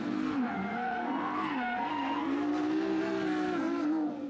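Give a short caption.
Sports car engine revving in rising and falling surges over screeching tyres, as in a burnout.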